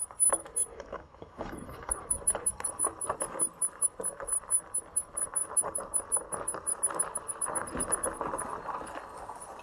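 Loaded e-bike rattling and clattering as it rolls over a bumpy dirt trail, with tyre and gear noise and many irregular knocks, and a fast, regular high-pitched ticking over it.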